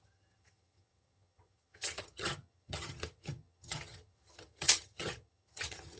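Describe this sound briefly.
Hands squishing, stretching and pressing thick, sticky beaded slime, giving wet crackling clicks.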